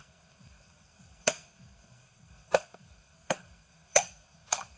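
Machete blade chopping into husked coconuts to split them for copra: five sharp, separate chops at irregular spacing, one with a short metallic ring.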